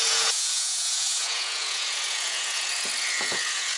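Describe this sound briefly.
Angle grinder with a flap disc grinding down rough welds and edges on a welded metal bracket, a steady grinding noise over a motor hum.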